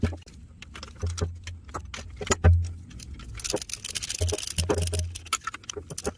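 Socket ratchet clicking in quick runs as a mounting bolt of a new mechanical fuel pump is tightened, with a few dull bumps of tool and hands.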